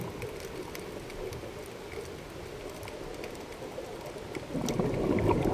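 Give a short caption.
Scuba diver exhaling through a regulator, heard underwater.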